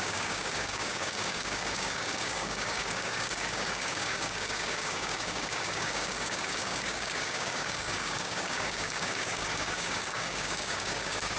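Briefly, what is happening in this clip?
Steady hiss and patter of water falling onto a pond's surface.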